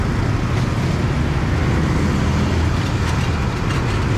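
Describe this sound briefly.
Steady road traffic noise of a busy city street.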